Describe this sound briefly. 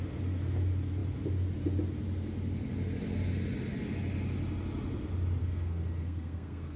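Trenitalia regional diesel multiple unit (MD 007) pulling out of the station.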